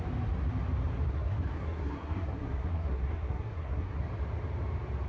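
MTR M-Train electric multiple unit running through an underground station: a steady low rumble with faint humming tones, slowly getting quieter towards the end.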